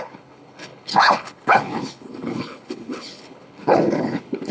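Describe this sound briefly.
Pit bull growling in irregular bursts as it bites at and shoves a push lawn mower that is not running, with a few sudden loud sounds scattered through.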